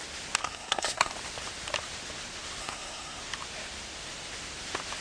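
Dry leaf litter rustling and crackling under shifting feet, with a cluster of sharp crackles about half a second in and a few scattered ones after.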